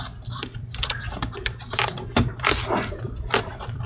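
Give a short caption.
Scattered light clicks and taps of small plastic and metal laptop parts being handled as the DC jack cable is routed and pressed into place.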